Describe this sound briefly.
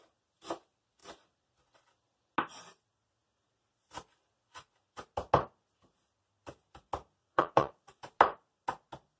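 Knife chopping fresh cilantro on a wooden cutting board.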